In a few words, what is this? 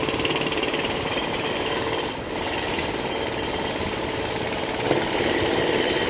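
jackhammer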